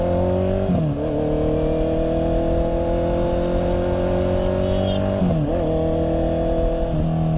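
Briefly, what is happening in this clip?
Honda CB650R's inline-four engine running under way: its note climbs under throttle and drops sharply at each gear change, several times.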